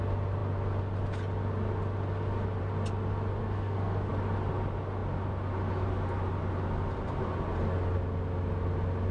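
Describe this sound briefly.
Steady low drone of a 2013 Scion FR-S's flat-four boxer engine through an SRT header-back exhaust, heard inside the closed cabin while cruising at about 3,000 rpm, over tyre and road noise.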